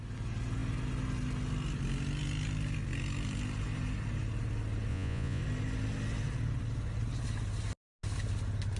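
Quad bike (ATV) engine running steadily and loud, close to the microphone. The sound cuts out completely for a moment about eight seconds in, then the engine is heard again.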